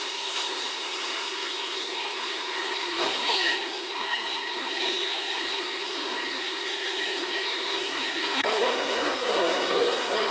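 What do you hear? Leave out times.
Factory spray-washing machine running, with water spraying: a steady mechanical hum and hiss carrying several whines.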